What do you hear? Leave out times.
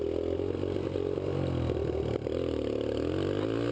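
Kawasaki KLX 125 dirt bike's single-cylinder four-stroke engine heard close up while riding, its pitch climbing and falling again and again as the throttle is opened and eased off through turns.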